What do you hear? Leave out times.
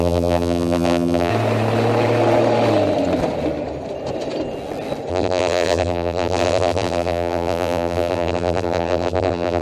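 Armored military patrol vehicle's engine running on the move, its note shifting as it changes speed.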